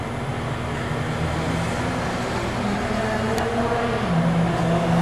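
City bus engine idling, heard from inside the cabin while the bus waits in traffic, with a steady low hum. The hum grows a little louder near the end.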